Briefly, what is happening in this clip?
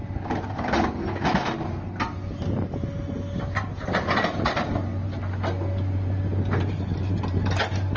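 JCB 380 tracked excavator's diesel engine running steadily under load, a constant low drone, while its steel bucket pushes and scrapes a marble block over sandy ground with repeated scrapes and knocks of stone and metal.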